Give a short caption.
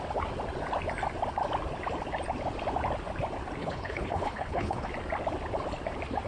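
Dense, steady crackling and popping of gas bubbles rising to the surface of a shallow flooded field and breaking there.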